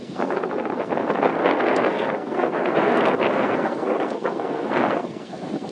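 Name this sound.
wind noise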